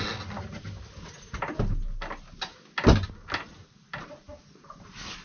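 Goats moving about in a pen: irregular rustling and knocking, the loudest a single sharp knock a little over two and a half seconds in.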